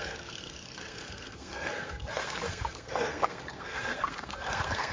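River current rushing and splashing, stirred by an angler wading over slippery rocks.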